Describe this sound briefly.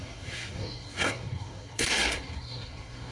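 Laundry being handled in a top-loading washing machine drum.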